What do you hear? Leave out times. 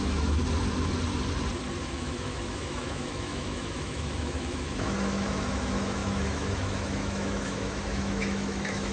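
Food-preparation work in a commercial kitchen: a steady hum of kitchen equipment.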